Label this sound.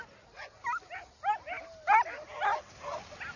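dog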